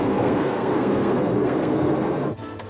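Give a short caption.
Runaway railroad cars rolling fast along the track: a loud, steady rumble and clatter of steel wheels on rails.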